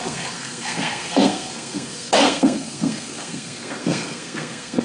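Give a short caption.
A toddler's boots stepping unevenly on a hardwood floor: scattered knocks and thuds at an irregular pace.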